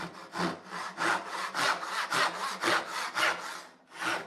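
Rob Cosman joinery crosscut backsaw cutting across walnut by hand, in steady push-and-pull strokes about two a second.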